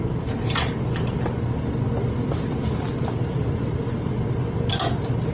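Steady low mechanical hum, like a fan running in a small room, with a faint click about half a second in and another near the end.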